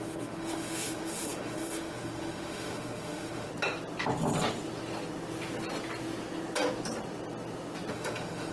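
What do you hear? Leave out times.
Steel kitchenware being handled at a stovetop.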